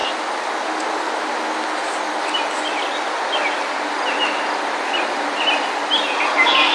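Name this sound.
birds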